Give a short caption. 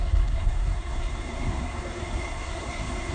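A train passing the station platform.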